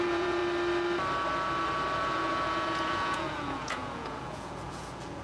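Electric motor load running off an 18 V lithium tool battery at the end of a discharge test, with a steady hum. The hum shifts about a second in, then drops in pitch and fades from about three seconds in as the battery's voltage falls off fast at the end of its charge, with a sharp click in the middle.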